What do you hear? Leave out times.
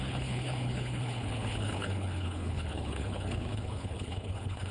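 ATV engine running steadily while riding along a gravel road.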